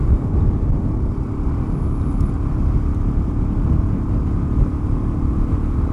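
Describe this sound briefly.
Suzuki DRZ400S single-cylinder four-stroke engine running at a steady cruise, mixed with heavy wind rush over the helmet.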